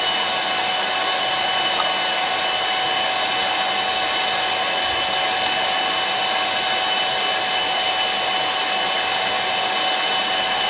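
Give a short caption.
Electric hand mixer running at a constant speed, its beater whipping instant cappuccino, sugar and hot water into dalgona foam in a small glass jar: a steady motor whine with two held pitches over a hiss, with no change in speed.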